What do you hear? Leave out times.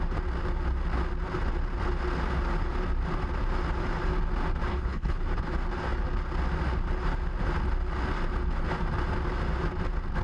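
Steady road-vehicle noise while on the move: a constant deep rumble with a steady hum, unchanging throughout.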